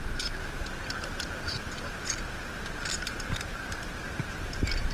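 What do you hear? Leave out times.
Scattered sharp metallic clicks and clinks of zipline harness gear, carabiners and a pulley trolley being clipped onto the cable, over a faint steady high-pitched drone.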